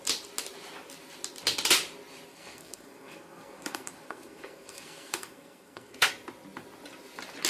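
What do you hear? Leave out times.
Plastic shrink-wrap crinkling and tearing as it is cut and pulled off a cardboard product box, with irregular clicks and rustles from handling the box.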